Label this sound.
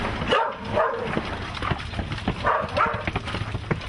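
dog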